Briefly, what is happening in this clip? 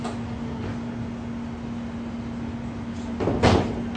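Steady hum inside a standing electric suburban train.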